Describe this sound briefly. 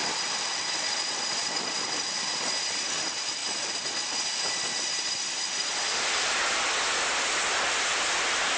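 Fighter jet engines running at high power on a carrier deck, with a steady high whine.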